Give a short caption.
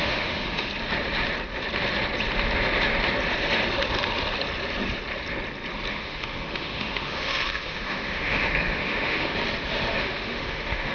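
Choppy water sloshing and rushing around a kiteboarder's action camera, with wind on the microphone. A few louder splashes stand out.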